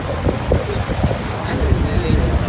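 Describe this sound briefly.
Low rumble of a river boat under way, with wind buffeting the microphone and indistinct chatter of people on board.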